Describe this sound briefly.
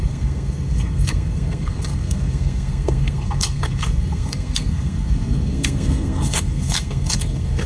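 Close-up eating sounds: a person chewing and crunching crispy fried crocodile and raw bok choy, with irregular wet clicks and crunches over a steady low hum.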